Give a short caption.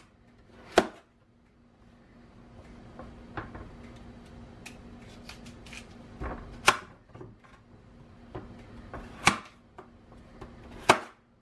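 Kitchen knife cutting chayote on a cutting board: sharp, irregularly spaced knocks as the blade hits the board, over a low steady hum.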